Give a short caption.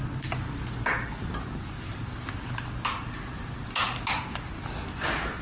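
Small, irregular clicks and taps, with a little scraping, from hands fitting a joystick cable and working with a screwdriver on a folding power wheelchair's frame.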